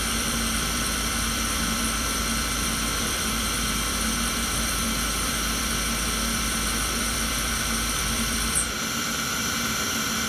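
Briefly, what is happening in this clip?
Mazak QTN-350-IIMY CNC lathe with Y axis running a turning and grooving cut on a metal shaft. It gives a steady machine din with several fixed high whines and a low hum.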